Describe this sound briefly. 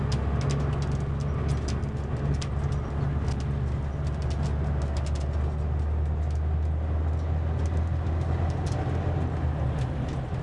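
Mercedes-Benz O560 Intouro coach under way, heard from inside the passenger cabin: a steady diesel engine drone over road and tyre noise, with scattered small clicks and rattles.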